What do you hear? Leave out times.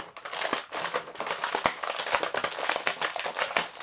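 Plastic packaging of a boxed action figure crinkling and crackling as it is handled and pulled open: a dense, continuous run of small clicks and rustles.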